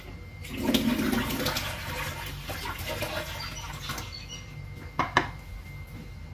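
Water being poured out into a kitchen sink: a rushing splash that starts about a second in and tails off after a few seconds, followed by two sharp knocks.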